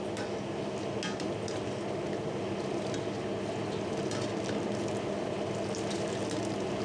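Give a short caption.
A wok of water at a hard boil over a gas burner, giving a steady bubbling rush as mixed vegetables blanch in a perforated strainer basket. Scattered sharp metal clicks come from the ladle knocking against the strainer and the wok.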